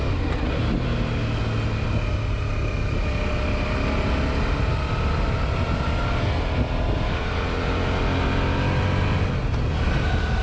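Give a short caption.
Suzuki V-Strom 650 XT's 645 cc V-twin engine running on the move, its pitch rising and falling several times with throttle and gear changes. A steady rush of wind noise runs underneath.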